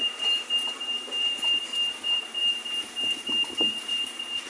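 A steady high-pitched tone held at one pitch, swelling and fading slightly in strength, over faint scattered knocks.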